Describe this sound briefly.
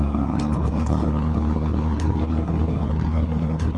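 Suzuki Marauder cruiser motorcycle's engine running while riding. The revs sag slightly.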